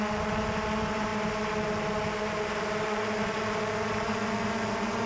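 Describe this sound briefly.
Small quadcopter drone's motors and propellers whirring steadily at a constant pitch, over a rough low rumble.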